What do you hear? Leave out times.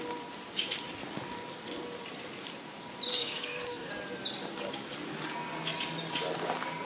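Small birds chirping at intervals, faint, with scattered rustling and crackling in the dry leaves and undergrowth.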